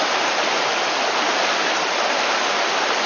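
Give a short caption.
Fast-flowing river water rushing steadily over a riffle.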